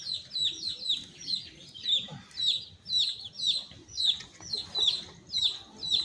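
Young chicken peeping over and over, high-pitched calls that each fall in pitch, about two a second.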